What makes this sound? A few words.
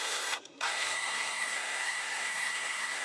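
band saw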